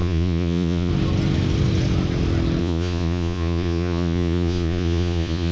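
A motorcycle engine running, briefly rising and falling in pitch about half a second in, then holding a steady note.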